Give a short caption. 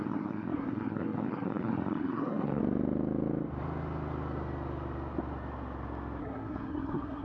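Royal Enfield Interceptor 650's parallel-twin engine running through an aftermarket Red Rooster slip-on exhaust while riding. The engine note climbs in pitch as the bike accelerates and falls away as it slows, with a couple of short sharp breaks along the way.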